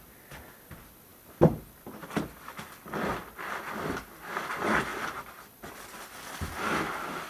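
A sharp knock about one and a half seconds in, then irregular rustling and scraping as a plastic-wrapped laser engraver is worked and slid out of its wooden crate.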